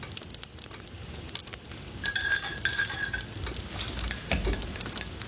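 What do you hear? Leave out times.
Kitchen clinks and stirring as a frothy hot drink is made in a ceramic mug: scattered light ticks and clinks.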